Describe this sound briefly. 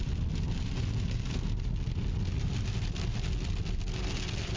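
Heavy rain pattering on a moving car over a steady rumble of road and engine noise.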